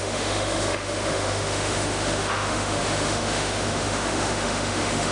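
Steady hum of an aquarium water pump with the rush of circulating water, picked up close to the tank.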